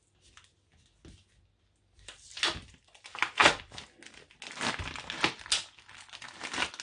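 Plastic film being peeled back off a vacuum-sealed plastic tray, crinkling and tearing. A few small ticks at first, then steady crackling from about one and a half seconds in.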